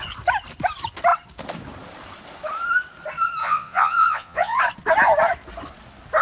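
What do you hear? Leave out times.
Dog barking and whining excitedly in runs of quick high yips.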